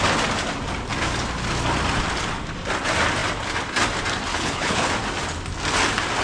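Clear plastic bicycle cover crinkling and rustling as it is pulled off a bicycle, swelling in several rough bursts.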